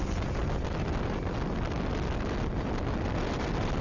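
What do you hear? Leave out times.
Wind buffeting the microphone of a moving two-wheeler, over steady road and traffic noise.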